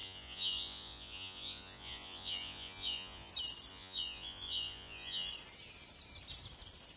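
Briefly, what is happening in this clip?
Crickets chirping.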